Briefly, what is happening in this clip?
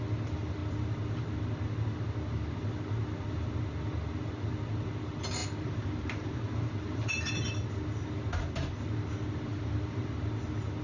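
Steady low hum and rumble of a gas burner heating a covered wok of steaming water. A few scattered sharp clicks and knocks break in.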